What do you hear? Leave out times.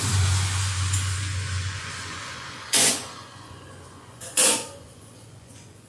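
Circuit breakers in an electrical panel being switched one after another: three sharp snapping clicks.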